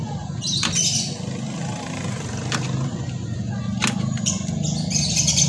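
Metal clicks and short rasping bursts of a wrench working on a drum brake backing plate, over a steady low hum.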